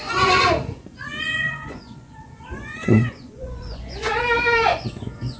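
An animal calling four times, each call drawn out for about half a second to a second and bending up and then down in pitch, with short pauses between them.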